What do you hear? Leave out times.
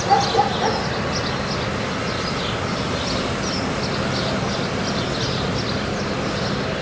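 Many birds chirping over a steady low hum.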